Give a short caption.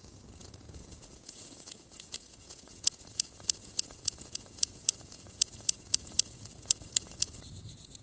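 Bicycle ride heard from a handlebar-mounted camera: a steady low rumble from the ride.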